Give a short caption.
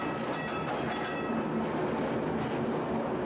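Muni K-type streetcar 178 running on rails.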